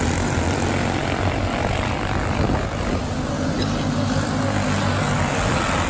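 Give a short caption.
A pack of quarter midget race cars lapping a small oval, their small single-cylinder engines buzzing together.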